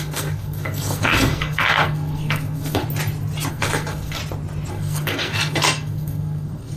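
Tarot cards handled by hand: shuffled and drawn from the deck, with soft swishing riffles and light clicks of card on card, and a card pressed onto the table near the end.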